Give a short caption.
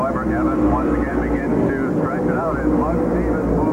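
Engines of a field of modified stock cars running on an oval track, their pitch rising and falling as the cars pass and change speed. The sound is dull and muffled, with almost no treble, with voices underneath.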